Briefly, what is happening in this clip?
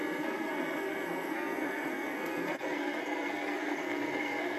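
Magicteam white noise machine playing its steady noise sounds through its small speaker.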